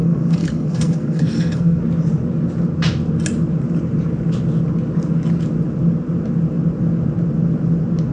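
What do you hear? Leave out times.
Small plastic clicks and taps as a ducted FPV drone frame and its parts are handled by hand, coming in two scattered clusters.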